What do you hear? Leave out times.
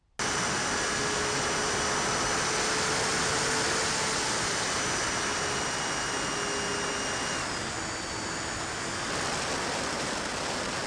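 Loud wind rush on an onboard camera riding an FMS Cessna 182 RC plane in flight, with the steady whine of its electric motor and propeller.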